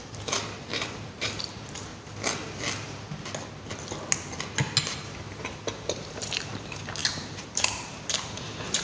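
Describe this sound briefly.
Close-up chewing of mouthfuls of paratha with raw onion slices and chutney.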